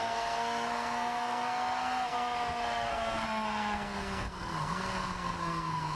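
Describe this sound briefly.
1999 Yamaha R1's 998 cc inline-four engine heard onboard at racing speed.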